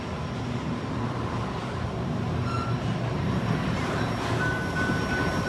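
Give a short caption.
Railroad tank car rolling slowly toward the microphone at rail level, the rumble of its wheels on the rails growing louder as it nears.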